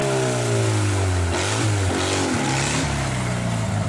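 Small tractor engine running as it drives off over rough ground. Its pitch falls over the first second and a half, wavers briefly, then holds steady.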